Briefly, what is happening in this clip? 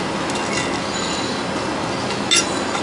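Metal spoon and fork working against a ceramic plate while cutting grilled chicken.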